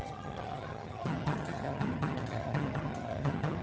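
Players shouting, then from about a second in a run of irregular low thuds, two or three a second, of a football being kicked and dribbled, over a low hum.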